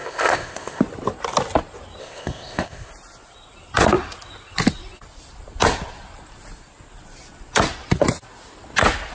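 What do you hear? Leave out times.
An axe fitted with a field-made replacement handle chops and splits hard wood, with many sharp chopping blows at irregular intervals.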